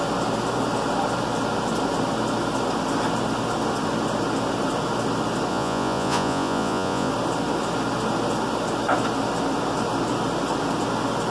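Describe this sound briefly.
Steady fan-like hum of room noise, with a few light clicks and knocks of things handled at a kitchen counter.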